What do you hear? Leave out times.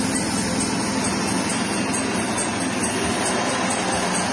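Small single-cylinder petrol engine running steadily, driving a stainless-steel soybean cracking and dehulling machine as it cracks soybeans for tempeh.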